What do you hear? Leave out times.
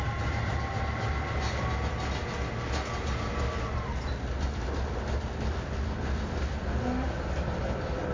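Inside a Tatra T3 tram running along the track: a steady low rumble and hum from the wheels and motors.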